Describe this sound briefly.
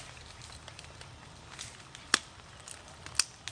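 A dog chewing on a dry dead branch: irregular sharp cracks and snaps of wood.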